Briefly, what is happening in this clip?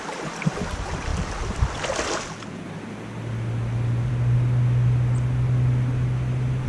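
Shallow creek water running.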